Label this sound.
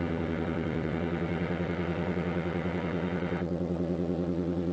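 car engine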